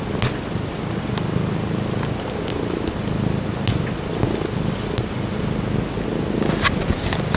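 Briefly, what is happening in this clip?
Domestic cat purring steadily close to the microphone.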